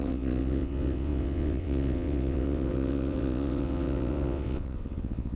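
Honda CRF 250 supermoto's single-cylinder four-stroke engine under way. The revs drop sharply right at the start, then the note holds and climbs slowly as the bike pulls in gear. About four and a half seconds in it changes to a lower, pulsing sound.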